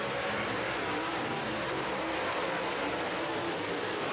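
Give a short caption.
A field of dirt late model race cars running flat out around the dirt oval, their engines blending into one loud, steady roar.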